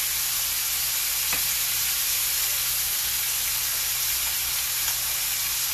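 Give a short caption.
Swordfish steaks sizzling steadily on a countertop electric grill.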